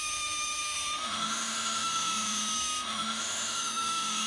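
High-speed rotary tool running with a steady high whine, its 1000-grit 3M abrasive bristle disc polishing copper pipe. The pitch dips slightly and recovers twice.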